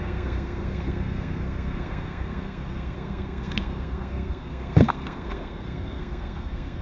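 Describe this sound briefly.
Small wooden boat being rowed by hand with a long wooden oar on calm water, with a steady low rumble of wind on the microphone.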